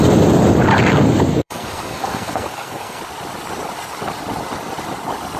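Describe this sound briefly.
Wind buffeting the microphone and riding noise on a moving motorbike.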